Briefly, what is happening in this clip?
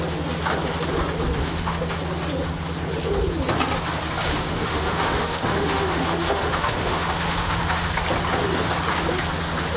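A flock of Andhra pigeons in a loft, many birds cooing at once with overlapping calls, over a steady low hum.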